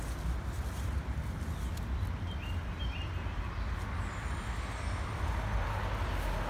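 Outdoor garden ambience: a steady low rumble under a faint hiss, with a few faint bird chirps about two and a half seconds in.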